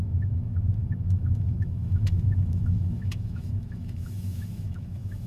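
Steady low road and engine rumble inside a moving vehicle's cabin, with faint regular ticking about three times a second and a couple of sharper clicks.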